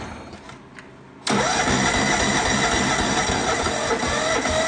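Electric starter cranking a Honda HT-R3009 lawn tractor's engine: a crank starts abruptly about one and a half seconds in, runs evenly for about three and a half seconds and cuts off without the engine catching. The fuel had been left turned off.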